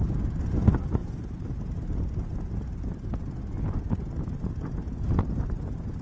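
River ferry under way: a steady low rumble of its engine mixed with water rushing along the hull, with a few faint ticks on top.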